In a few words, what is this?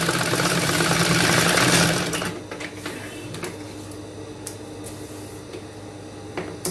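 sewing machine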